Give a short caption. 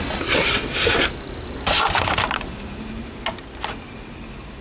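Cardboard box and clear plastic packaging tray being handled and opened.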